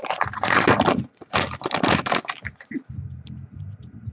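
A trading-card pack wrapper torn open and crinkled, loudly for about two and a half seconds. Then quieter rustling and soft clicks as the cards are slid out and handled.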